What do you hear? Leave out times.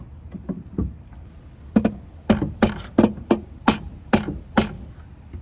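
Hammer blows on a spatula wedged into the 5200 adhesive bed of a B60 transducer, trying to break the bond with the hull.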